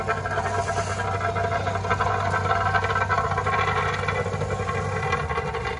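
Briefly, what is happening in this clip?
An engine runs loudly and steadily.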